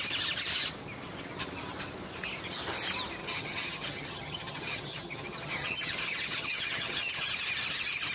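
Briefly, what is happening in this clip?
A group of jungle babblers chattering loudly to each other in harsh, overlapping calls.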